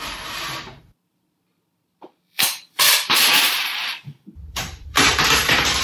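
Two quarters launched off a desk by a flicked ruler, heard twice: a sharp click of the ruler striking, then about half a second later the coins hitting a hardwood floor with a clatter that rings on as they spin and settle. A stretch of near silence comes before the first take.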